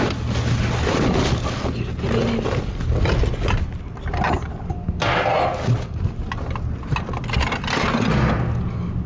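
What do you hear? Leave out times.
Plastic bags and cardboard crinkling, rustling and scraping as trash is rummaged through in a dumpster.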